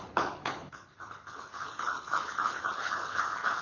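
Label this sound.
applause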